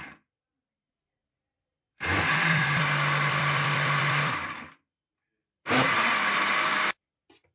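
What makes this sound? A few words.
blender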